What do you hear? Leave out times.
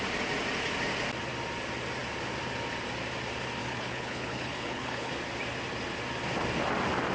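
Heavy diesel engines of a mobile crane and a semi truck running steadily.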